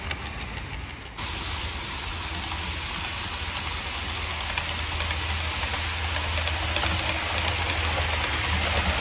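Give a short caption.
Hornby 00 gauge APT model train running along the track: quick irregular wheel clicks over a low motor hum.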